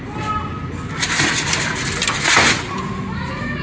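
Store background with faint far-off voices, and a short noisy scuff about two and a half seconds in, the loudest moment.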